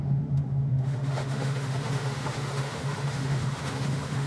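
Washing machine agitating a load of laundry in soapy water: a steady motor hum under churning, splashing water, which gets brighter about half a second in.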